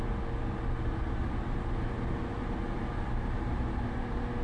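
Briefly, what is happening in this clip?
Interior running sound of a JR E231-series electric motor car with a Mitsubishi IGBT inverter drive, recorded on board: a steady rumble of wheels on rail under a motor whine that climbs slowly in pitch as the train picks up speed.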